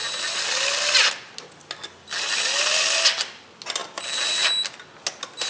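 Cordless power driver spinning nuts down onto the fuel-rail studs of a Honda 3.5 GDI V6 in about four short runs, each starting with a brief rising whine as the motor spins up. The nuts are only being snugged lightly, to be torqued to spec afterwards.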